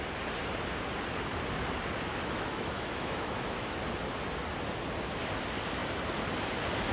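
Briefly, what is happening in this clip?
Ocean surf breaking on a beach, a continuous rushing roar with wind buffeting the microphone.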